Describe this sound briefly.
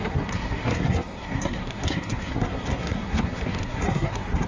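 Steady road and wind noise from a moving road vehicle, with wind buffeting the microphone.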